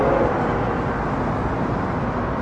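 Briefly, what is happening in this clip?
Union Pacific 8610's locomotive air horn sounding a chord as the train approaches.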